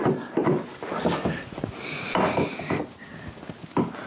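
Plastic top-box mounting plate being shifted on a motorcycle's rear carrier to line up its bolt holes: a few sharp clacks in the first second, a scraping rub around the middle, and a knock at the end as it is pressed down.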